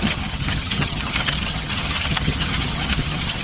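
Bicycle tyres rolling along a gravel trail, heard from a camera mounted low on the bike: a steady rumble of wheel and wind noise, with many small sharp clicks and knocks from grit and bumps.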